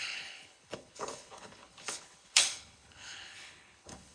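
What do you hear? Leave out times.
Hands working around a desktop PC case and its cables.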